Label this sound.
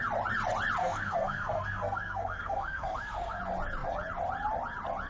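siren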